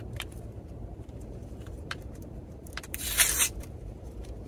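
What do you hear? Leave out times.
Paper wrapper of a stick pack of chewing candy being torn open along its tear strip: a few light handling clicks.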